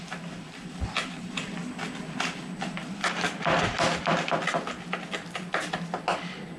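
Kitchen knife cutting through a baked oat-and-banana bar, giving a run of irregular crisp crackles and taps as the blade breaks through the oats and meets the surface beneath. The crackling is thickest a little past halfway.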